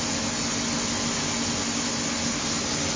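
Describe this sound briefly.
HüllerHille NBH 170 CNC machining center running a rough boring cut at about 200 rpm spindle speed: a steady machine drone with a constant hum, under a hiss of coolant spraying inside the guarding.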